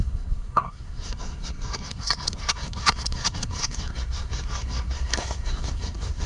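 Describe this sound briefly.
Wooden hand-drill spindle spun back and forth in a hearth hole for friction fire-lighting.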